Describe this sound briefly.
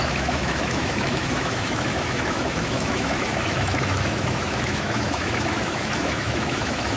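Water splashing out of a drain pipe and running in a small concrete ditch: a steady rush and trickle.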